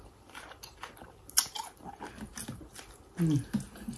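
Close-miked eating sounds of a person chewing and biting a mouthful of shrimp from a bowl of pho: soft, irregular wet clicks and smacks, with a short hum of the voice about three and a half seconds in.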